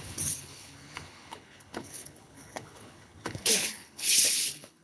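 Short hand broom of stiff grass sweeping a bare floor: light scrapes and clicks at first, then two loud swishing strokes near the end.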